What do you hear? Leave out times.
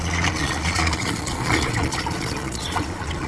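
Garden fountain water splashing and trickling steadily into its basin, faint.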